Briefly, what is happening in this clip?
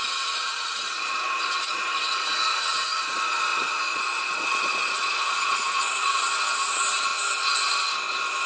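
Bandsaw running, its blade cutting a curved path through a bark-covered dogwood trunk section fed freehand: a steady motor hum with a high cutting hiss on top.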